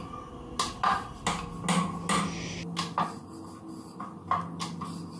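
Light, sharp clicks and taps, about a dozen at irregular intervals, from kitchen utensils being handled while parathas are made, over a faint steady hum.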